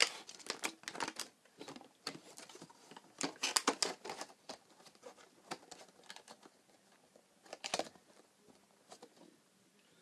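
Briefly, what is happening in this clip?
Toy packaging being crinkled and torn open by hand.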